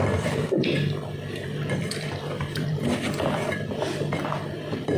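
Hands mixing chili-coated brinjal pieces in a stainless steel bowl: faint rustling and light clicks against the bowl, with a sharp click at the start and a few more near the end, over a steady low hum.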